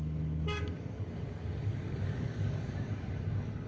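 A vehicle horn gives a low, steady honk lasting about a second, with a brief higher beep near its end. Steady engine and road rumble from a moving car follows.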